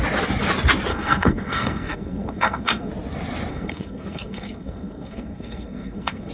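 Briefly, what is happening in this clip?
Small sharp clicks and ticks, scattered irregularly, from hands handling and threading together the parts of a smartphone grip: a wooden handle, its metal screw and a black mount arm.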